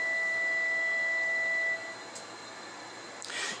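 A recorded violin note played back through a 300B single-ended triode amplifier: one steady held note with a strong overtone above it, cutting off about two seconds in.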